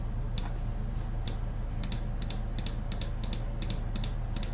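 Sharp clicks from a computer's mouse buttons or keys: two single clicks, then an even run of about three a second from about one and a half seconds in.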